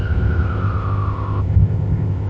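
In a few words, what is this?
siren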